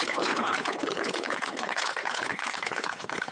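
A small crowd applauding: a dense patter of hand claps that keeps up steadily, with voices mixed in.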